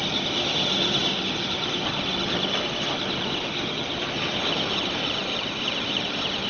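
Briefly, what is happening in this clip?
Electric rail transfer cart's drive motor and gear reducer running steadily as the cart travels on its rails, a high whine over a low steady hum.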